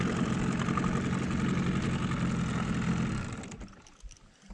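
Outboard motor running steadily at trolling speed, then shut off about three and a half seconds in.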